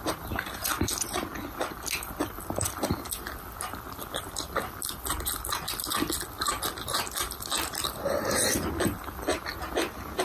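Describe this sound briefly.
Close-miked chewing of asparagus curry eaten by hand: many short, irregular wet clicks and crunches from the mouth, with a few louder crunches.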